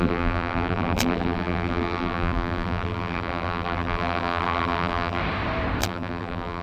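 Airbus A220-300's Pratt & Whitney PW1500G geared turbofans running at taxi power as the jet rolls along the taxiway, a steady engine noise. Two sharp clicks stand out, about five seconds apart.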